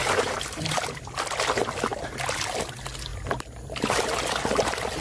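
Muddy water sloshing and splashing in a plastic tub as a hand scrubs and swishes a plastic toy truck through it, with small clicks of the toy. The sloshing lets up briefly about three and a half seconds in.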